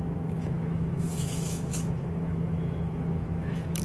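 Steady low room hum, with a brief rustle about one and a half seconds in and a sharp knock near the end as the recording phone is handled and moved.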